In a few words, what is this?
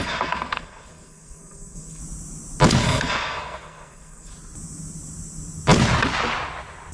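rifle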